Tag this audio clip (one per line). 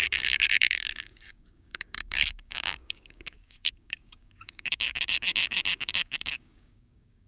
squeaky
chewing-pacifier
squeaks
squeeze
squeeking
pacifier
squeaking
adult-chewing